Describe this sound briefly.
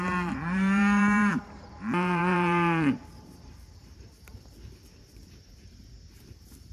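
Hereford cattle mooing.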